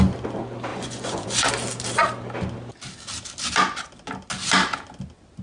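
Chef's knife slicing an onion on a wooden cutting board: several sharp knocks of the blade against the board, roughly a second apart. Under them a steady low hum from a running household machine cuts off about two and a half seconds in.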